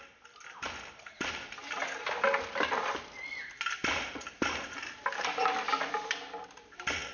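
Wooden hand loom of Tai weavers in use: its wooden parts knocking and clattering, with sharp knocks at uneven intervals about a second apart and lighter clinks between them.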